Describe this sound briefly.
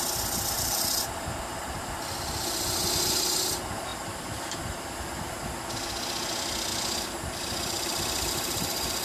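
Wood lathe running with a steady hum while a bowl gouge cuts the outside of a spinning white pine bowl.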